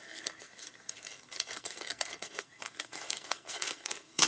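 Scissors snipping open a homemade blind bag, with the bag crinkling and rustling in the hands; one sharper crackle about four seconds in.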